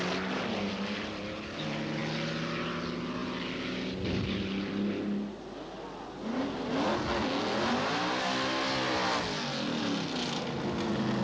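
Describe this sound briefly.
Supercharged drag-racing engines running and revving, their pitch stepping up and down.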